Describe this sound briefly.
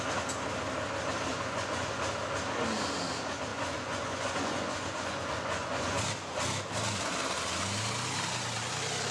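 Heavy machinery running steadily, with a few knocks.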